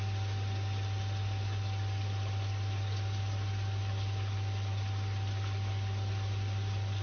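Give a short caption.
FNL 220G CNC turn-grind machine grinding a part in its chuck: a steady low hum with a constant higher tone over the hiss of coolant spraying on the wheel and workpiece.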